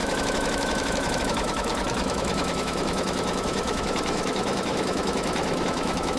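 Computerized embroidery machine stitching a free-standing lace design: a fast, even needle chatter with a thin whine that steps slightly lower about one and a half seconds in.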